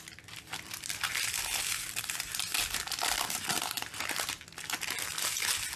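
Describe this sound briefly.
Foil wrappers of Panini Mosaic basketball card packs being crinkled and torn open by hand.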